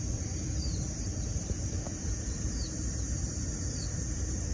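Park ambience: a steady high-pitched insect drone, with a bird chirping briefly three times over a low rumble.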